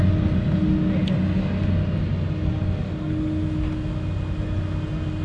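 Engine running steadily: an even, low drone with a constant hum.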